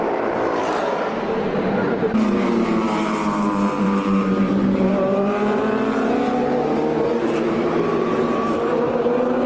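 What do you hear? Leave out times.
Several 1000 cc superbike engines revving at a distance, overlapping, their pitch rising and falling again and again as they accelerate and shift through the gears.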